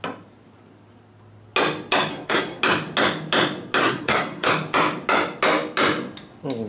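A single knock, then a steady run of about fourteen hammer blows, about three a second, each with a short metallic ring. The blows are driving the seized linkage shaft out of a Land Rover transfer box's high/low linkage housing, which is held in a vise.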